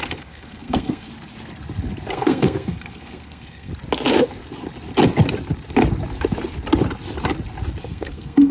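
A cardboard box being handled and opened, with an irregular string of sharp knocks and short scraping rustles of cardboard.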